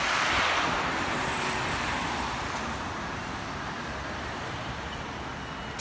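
Road traffic passing close by: a city transit bus goes by, followed by a van and an SUV, a steady rush of tyre and engine noise that slowly fades.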